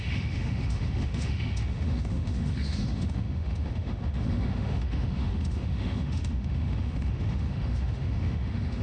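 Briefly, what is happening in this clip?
Cabin noise of a Tokaido Shinkansen running at speed.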